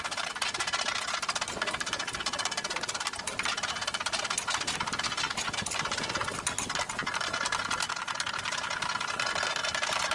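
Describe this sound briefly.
Rapid metallic clatter of two steel spatulas chopping and scraping on a large flat iron tawa during katakat cooking.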